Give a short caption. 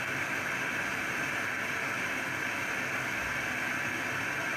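Zanussi ZWF844B3PW washing machine filling, with water hissing steadily as it pours into the drum.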